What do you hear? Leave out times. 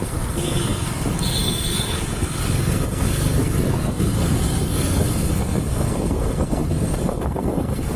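Motorcycle riding through city traffic: a steady, loud rush of wind on the microphone over the engine and the road noise of the surrounding vehicles.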